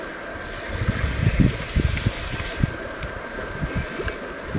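Fly reel's drag ratchet buzzing as a hooked Atlantic salmon runs and pulls line off the reel, for about two seconds and then again briefly near the end, over low rumbling handling or wind noise.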